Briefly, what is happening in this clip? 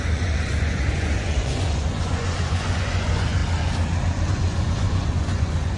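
Outdoor traffic ambience: a steady low engine rumble.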